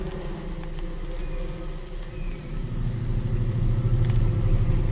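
Outdoor night ambience: a steady low rumble that swells about three seconds in, with faint scattered clicks above it.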